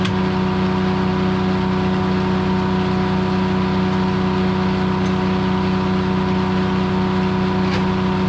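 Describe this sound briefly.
Corley circle sawmill running steadily at one constant pitch and not cutting.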